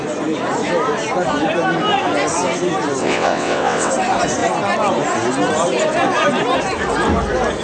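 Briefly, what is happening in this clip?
Dense chatter of a large crowd of diners, many voices talking at once at a steady level.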